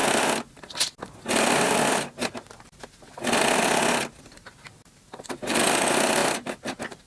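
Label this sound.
sewing machine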